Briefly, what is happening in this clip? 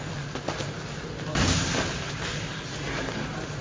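Sparring strikes, gloved punches and shin-guarded kicks, landing as padded thuds.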